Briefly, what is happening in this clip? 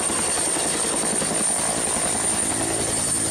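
Turbine helicopter with a two-bladed main rotor lifting off and hovering low: a steady rotor beat with a steady high turbine whine above it.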